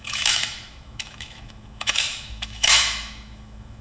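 Metabo HPT NT65M2 16-gauge pneumatic finish nailer firing three times, each shot a sharp crack with a short hiss trailing off. The last two shots come less than a second apart.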